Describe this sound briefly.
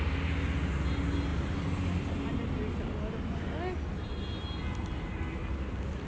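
Road traffic on a busy city street.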